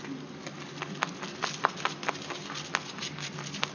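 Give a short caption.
Holland lop rabbit chewing a mouthful of dry alfalfa hay: a dense, irregular run of crisp crunches and crackles of the stalks.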